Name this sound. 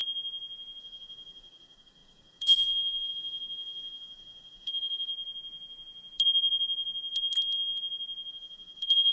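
wind chime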